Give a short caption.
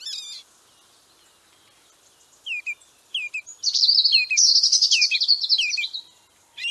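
Songbirds singing in phrases of high chirps and trills, including a run of quick falling notes.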